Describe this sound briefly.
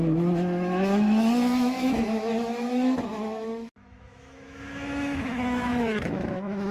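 Hyundai i20 Coupe WRC rally car's turbocharged four-cylinder engine accelerating hard out of a hairpin, its pitch climbing as it pulls away.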